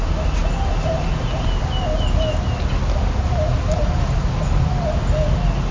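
A bird calling in a long series of short, wavering notes over a steady low rumble, with a click near the end.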